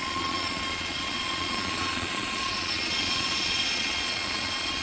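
Steady hissing roar of the blue flame burning from the tail nozzle of a 1:32 scale MiG-21 model's afterburner effect, with several steady high-pitched whines over it.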